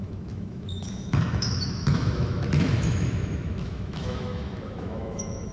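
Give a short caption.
A basketball dribbled and bounced on a hardwood gym floor, thumps at an irregular pace, with short high sneaker squeaks as the players cut and stop. The thumps echo in the hall.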